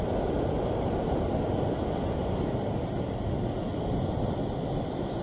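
Ocean surf washing against a rock ledge, a steady rushing noise with no breaks.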